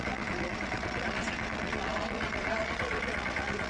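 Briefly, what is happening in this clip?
Swaraj mini tractor's diesel engine running steadily with an even, fast beat, with faint voices in the background.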